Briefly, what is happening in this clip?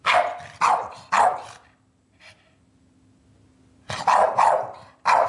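Boston terrier barking in quick bursts of two to four barks, over and over with short pauses between bursts: demand barking to be fed at dinner time.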